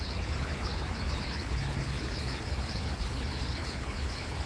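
Outdoor ambience of many small birds chirping in a continuous high chatter over a steady low rumble.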